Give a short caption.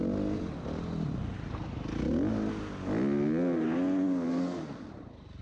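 Dirt bike engine revving up and falling back again and again as the rider works the throttle along the track, the pitch climbing and dropping with each burst.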